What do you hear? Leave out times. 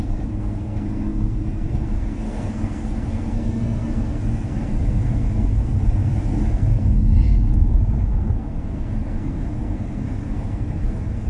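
BMW E39 535i V8 driving: a steady low rumble of engine and tyre/road noise.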